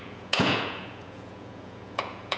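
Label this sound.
hammer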